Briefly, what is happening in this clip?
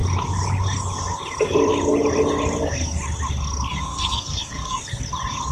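Small birds chirping and calling.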